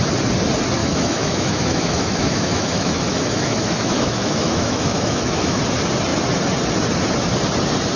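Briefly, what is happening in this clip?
Steady, loud rush of a river in flood tumbling over rocky rapids.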